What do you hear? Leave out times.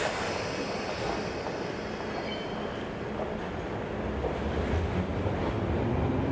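Metro train pulling out of an underground station.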